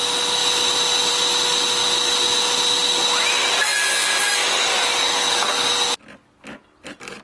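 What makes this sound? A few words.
saw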